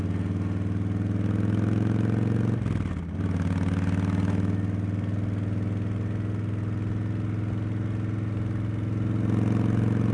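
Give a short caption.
Harley-Davidson Street Bob 114's Milwaukee-Eight V-twin running through Cobra Neighbor Hater slip-on mufflers while riding. It rises in pitch several times, with brief drops in between that sound like gear changes.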